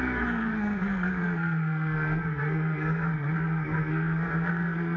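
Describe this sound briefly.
In-car sound of a Ferrari 458 GT2's V8 racing engine under hard acceleration. Its note climbs, with a drop at each quick upshift.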